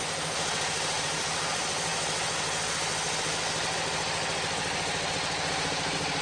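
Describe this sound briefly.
Vertical band sawmill running steadily, its blade sawing through teak, a continuous mechanical hum under a strong high hiss.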